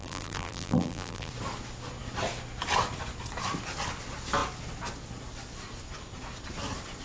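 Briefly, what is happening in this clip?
Labrador retrievers play-wrestling, panting, with many short, sharp scuffling and mouthing noises.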